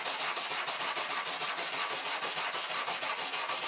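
Small stainless steel wire brush scrubbed rapidly back and forth on bare aluminum sheet, a steady rhythmic scratching of several strokes a second. It is cleaning aluminum oxide and contaminants off the metal before welding.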